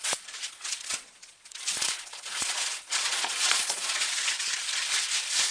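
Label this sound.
plastic bag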